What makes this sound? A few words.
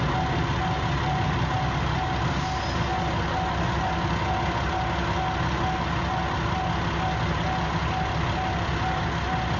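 train horn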